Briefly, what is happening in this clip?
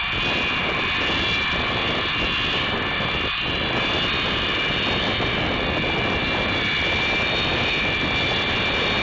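The four Progress D-18T turbofans of an Antonov An-124 Ruslan taxiing: a loud, steady jet whine with several held high tones over a low rumble, growing slightly louder.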